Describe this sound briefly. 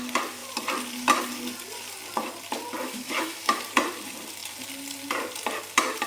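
Egg and noodles sizzling in a small frying pan as they are scrambled, with a utensil clicking and scraping against the pan many times.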